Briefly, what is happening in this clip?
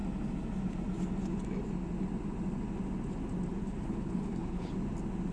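An engine running steadily at idle: a low, even hum that holds the same speed throughout.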